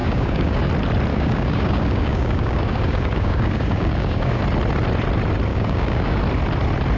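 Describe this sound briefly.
1967 Triumph T100R Daytona's 500cc parallel-twin engine running steadily while the motorcycle cruises along the road.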